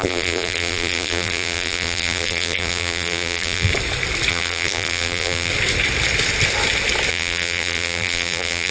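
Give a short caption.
Underwater sea ambience heard through the diving camera during a freediver's descent.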